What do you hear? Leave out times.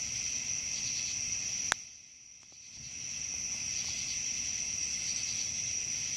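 Steady chorus of night-singing insects with a high, faintly pulsing trill.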